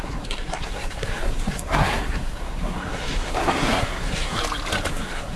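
Water splashing and trickling at a small fishing boat, in two short surges about two and three and a half seconds in, over a steady low rumble.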